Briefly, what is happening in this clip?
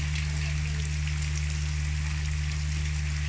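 Steady rain falling on wet ground and puddles, with scattered drop ticks and a steady low hum underneath.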